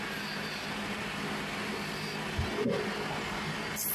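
Electric wood lathe running steadily with a low motor hum. There is a brief knock a little past halfway, and near the end a loud hissing scrape starts as the turning tool cuts into the spinning wood.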